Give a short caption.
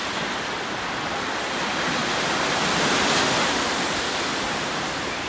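Ocean surf.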